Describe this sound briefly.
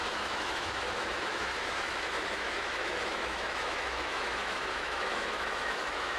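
Lionel Lone Ranger Wild West O-gauge model steam locomotive and cars running steadily along three-rail track: a steady rolling clatter of wheels on the rails.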